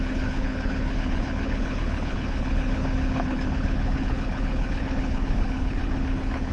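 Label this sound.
pickup truck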